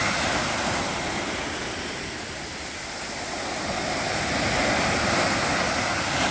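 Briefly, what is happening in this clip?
Sea waves breaking and washing up a sandy beach around a rock.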